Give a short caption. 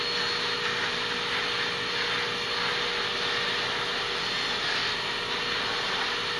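Vacuum cleaner running steadily, with a constant motor whine over the rush of air, as its hose and brush nozzle are drawn over a dog's coat.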